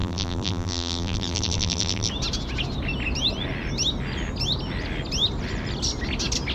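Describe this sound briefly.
A chorus of small birds chirping, with many short, high calls overlapping.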